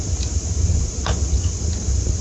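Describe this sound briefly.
Log fire burning, crackling faintly with scattered, irregular sharp pops and snaps.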